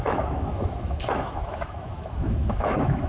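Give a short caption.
Neighbourhood Fourth of July fireworks.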